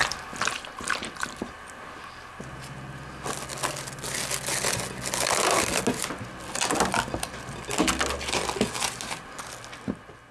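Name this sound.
plastic wrap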